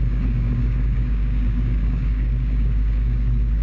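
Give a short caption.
Yarrow Arrow ultralight's engine and propeller running steadily in level flight: a loud, unvarying drone with no change in pitch.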